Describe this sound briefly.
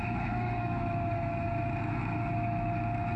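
Snapper Pro SS100 36-inch stand-on mower running steadily while mowing: a constant engine drone with a steady high whine over it.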